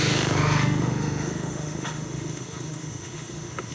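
Small motorcycle engine passing on the road, loudest in the first second and then fading away.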